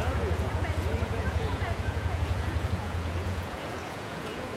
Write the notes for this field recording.
River flow, people discussing in groups, people passing by.